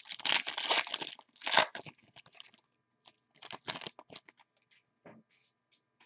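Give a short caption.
Plastic wrapping on a sealed box of football trading cards being torn open and crinkled by hand. It comes in two rustling bursts, with a lull of scattered small crackles between them.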